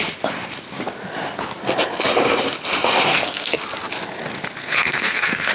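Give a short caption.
Bubble wrap and plastic packing material crinkling and rustling as hands dig through a cardboard shipping box, with scattered sharp crackles.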